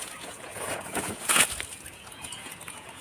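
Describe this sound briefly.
A long hand blade chopping into the fibrous base of a giant taro (man kochu) plant, cutting out the corm.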